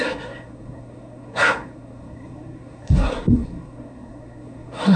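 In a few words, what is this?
breathing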